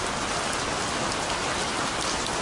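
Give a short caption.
Steady rain: an even hiss with scattered sharp ticks of single drops.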